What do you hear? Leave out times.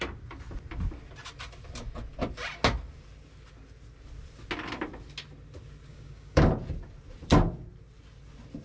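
Knocks and clicks of trailer electrical plugs and air-line couplings being unplugged and handled at the truck's connection panel: a string of separate sharp clunks, a few of them loud, over a steady low hum.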